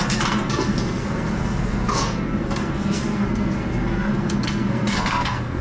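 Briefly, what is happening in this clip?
Metal cookware and utensils clinking, knocking and scraping during short-order cooking, over a steady low hum of kitchen equipment.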